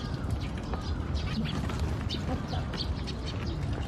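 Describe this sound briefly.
Small birds chirping: many short, high calls scattered irregularly, with a steady low rumble underneath.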